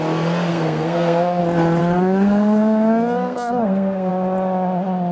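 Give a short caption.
Rally car engine revving hard on a gravel stage. It climbs in pitch.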